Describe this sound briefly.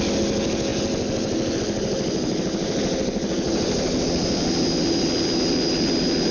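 Helicopter engine and rotor running steadily, with a constant high-pitched whine over the hum.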